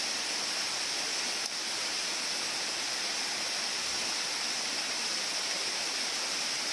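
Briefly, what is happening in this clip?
Small waterfall pouring over a rock ledge into a pool: a steady, unbroken rush of falling water.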